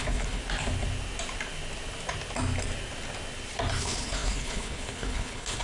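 Computer keyboard being typed on: scattered, irregular keystrokes, a few at a time with short pauses between.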